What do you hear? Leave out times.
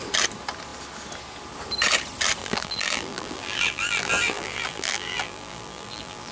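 Camera shutter clicks from an SLR, about six single shots at irregular intervals.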